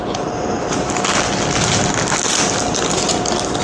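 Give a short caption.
Handling noise of a phone camera being carried and rubbed against shirt fabric: rustling and crackling that swells and fades.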